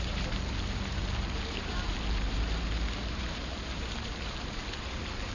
essen, willy brandt platz, fountain
A floor fountain nearby a main street. Water sound nearly overwhwelmed by the passing traffic and passengers walking by. Nearby a group of alcohol drinking people. // the fountain seems to be new, as the topographic picture still shows a taxi stand here//
Projekt - Stadtklang//: Hörorte - topographic field recordings and social ambiences